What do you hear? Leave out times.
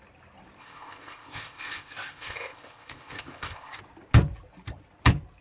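A large knife chopping a gray eel-catfish on a wooden cutting board.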